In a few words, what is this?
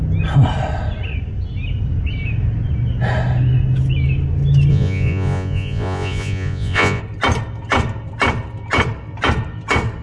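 hammer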